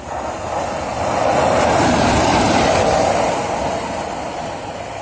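Diesel locomotive approaching with a rising and falling engine rumble, loudest about one and a half to two and a half seconds in.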